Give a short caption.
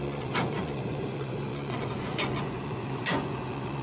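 Diesel engine of a flatbed delivery truck running steadily.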